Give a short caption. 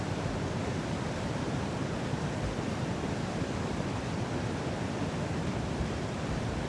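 Loud, steady rush of whitewater pouring out of a dam's outflow gates and churning down the river below.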